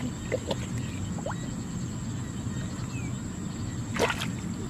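Hands splashing and squelching in shallow muddy water while grabbing for fish: a few small wet splashes, then a louder splash about four seconds in.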